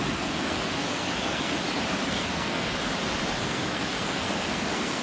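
Mountain waterfall: a steady rush of falling water.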